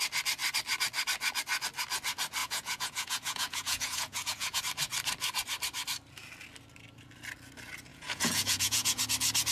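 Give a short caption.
Rapid back-and-forth abrasive scrubbing on a part, like hand sanding during restoration.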